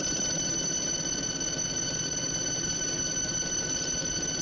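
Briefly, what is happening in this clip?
Metal lathe running with a steady hum while its new cutting insert turns a bearing race. The cut squeals, a high whistling tone that comes and goes: a few short spells.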